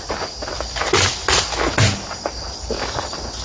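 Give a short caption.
Steel hand axe and punch shield striking a pell of stacked rubber tires.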